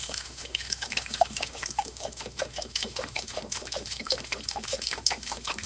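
Water pouring from a large plastic jug into a metal camping pot, a steady run of splashes and gurgles that cuts off near the end.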